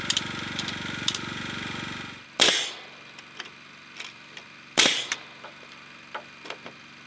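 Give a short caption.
Pneumatic framing nailer driving nails to toenail roof rafters onto a beam.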